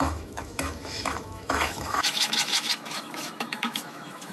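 Slotted steel spatula scraping against a steel pan as ground moong dal in ghee is stirred for halwa: a rapid series of short scrapes.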